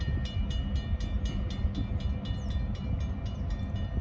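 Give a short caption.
Diesel-electric locomotives moving at low speed, their engines running with a low rumble.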